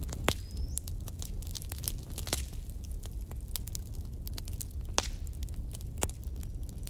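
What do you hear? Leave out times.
Wood fire crackling, with irregular sharp pops of different strengths, a few of them louder, over a steady low rumble.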